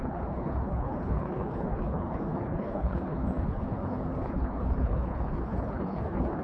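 Steady low outdoor rumble with a faint hum in it, and a few faint, brief high bird chirps now and then.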